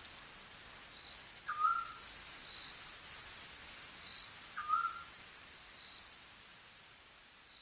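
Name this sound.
insects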